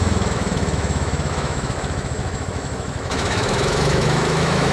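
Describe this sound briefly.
A homebuilt bandsaw mill's 12 HP engine driving the band blade.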